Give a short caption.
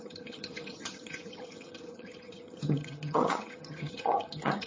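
Watery juices from frying shaggy ink cap mushrooms being poured off from a tilted frying pan past its held lid, in irregular splashes and dribbles. The excess liquid is being drained so the mushrooms fry rather than boil.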